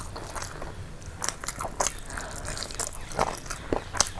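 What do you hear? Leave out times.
Close-up eating sounds: a person chewing and biting mouthfuls of fried rice and chicken curry eaten by hand.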